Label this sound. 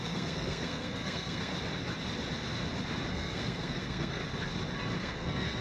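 steam train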